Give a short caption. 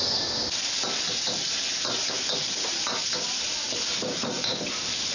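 Wok stir-frying.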